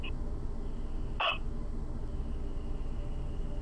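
A pause between phrases of Hmong kwv txhiaj singing: a faint steady background hiss, and about one and a half seconds in, one short, sharp vocal sound from the singer.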